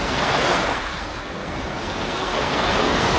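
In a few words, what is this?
ocean waves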